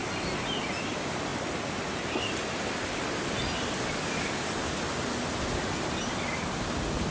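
Steady wind noise with a few faint bird chirps; the low rumble of the wind drops away near the end.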